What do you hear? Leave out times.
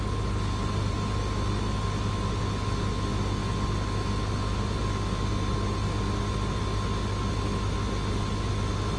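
Outdoor air-conditioning condensing unit running steadily: the compressor's low hum under the condenser fan's even rush, with a thin steady whine above. The compressor is running on an R-410A system that is low on charge and being topped up, and has started to sound a little more normal.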